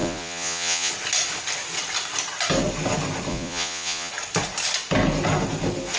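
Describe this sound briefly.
Frying pan of potato gnocchi with clams and porcini being stirred and shaken on a gas hob.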